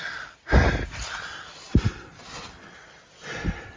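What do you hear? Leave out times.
Footsteps and handling noises on a debris-strewn floor inside a small stone hut.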